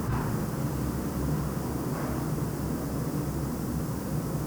Soundscapes > Urban
Volgograd.Wind13.12.2025
Strong wind recorded inside the yard with Zoom H5Studio
ambience, field-recording, wind